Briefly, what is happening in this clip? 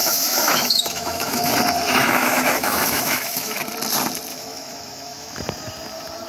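Electric bike with a 3 kW Cromotor rear hub motor pulling away hard on loose gravel.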